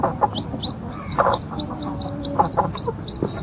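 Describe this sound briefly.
Newly hatched chicks peeping.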